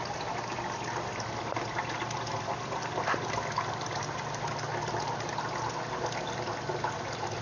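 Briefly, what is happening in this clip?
Water from a hydroponic system's PVC return pipe pouring steadily into a plastic bucket reservoir, over a low steady hum.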